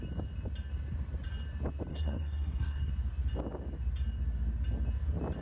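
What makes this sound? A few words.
train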